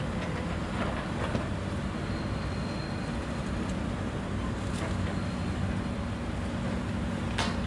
destruction of building, construction site, engine, destruction device, road traffic
captation : zoom h4n